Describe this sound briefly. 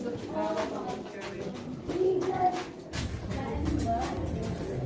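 Irregular clicks and scuffs, with short snatches of indistinct voices echoing in a cave.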